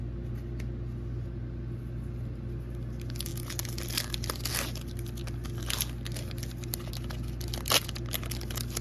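Foil wrapper of a Pokémon Fusion Strike booster pack crinkling and tearing as it is opened by hand, starting about three seconds in. A steady low hum runs underneath.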